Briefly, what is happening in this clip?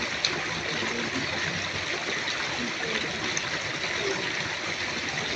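A small stream running steadily over rocks.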